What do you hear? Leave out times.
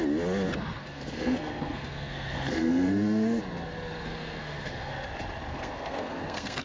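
Enduro dirt bike engine heard from on board, its revs climbing and dropping again and again as the rider accelerates and eases off.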